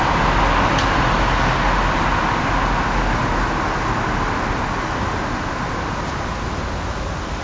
while windows are open, Maribor, Slovenia - owls, night crickets, traffic